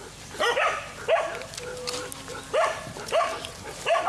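Dogs barking in short, sharp barks, often two in quick succession, about seven in all.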